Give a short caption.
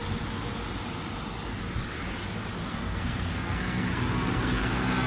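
Street traffic noise with a vehicle passing close by.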